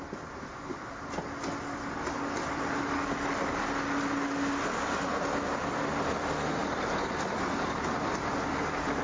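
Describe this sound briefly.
Eight-car Irish Rail 29000 class diesel multiple unit passing close by over a level crossing: its underfloor diesel engines humming steadily under the rumble of the wheels on the rails.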